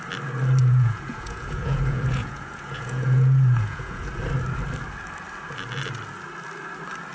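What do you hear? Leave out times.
Underwater sound through a submerged camera.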